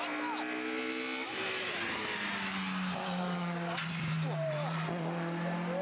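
Rally car engine running hard at high revs as it approaches, its note stepping down to a lower steady pitch about two seconds in and holding there.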